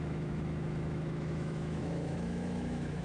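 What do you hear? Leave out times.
A 1967 Ford Mustang's 390 cubic-inch S-code V8 under way on the road, heard from inside the cabin. The engine note climbs and falls several times.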